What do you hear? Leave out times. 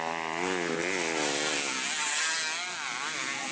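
Motocross bike engines revving hard through a dirt corner, the pitch swinging up and down quickly again and again as the bikes pass.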